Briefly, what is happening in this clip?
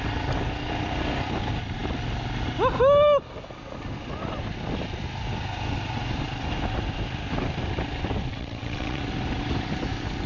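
Motorcycle engine running steadily on the move, heard from a camera mounted on the bike, with a heavy low rumble of engine and wind noise.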